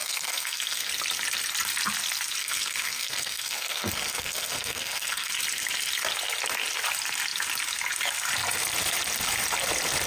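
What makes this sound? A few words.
frying pan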